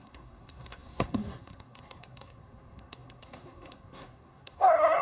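Light clicks and rustles of a plastic action figure being handled and posed, with one sharper click about a second in. Near the end a dog gives a short loud bark.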